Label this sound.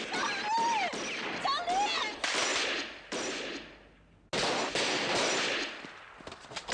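gunfire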